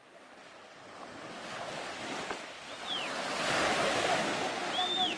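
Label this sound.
sea waves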